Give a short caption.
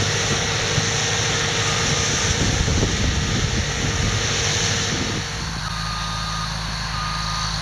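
Harvest machinery running: a Case IH 8010 combine harvester and tractor engines droning, the sound changing abruptly several times.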